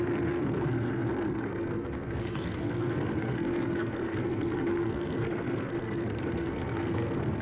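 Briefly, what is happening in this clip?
A model airplane's motor and propeller running steadily, heard from a camera mounted on the plane as it rolls on the ground.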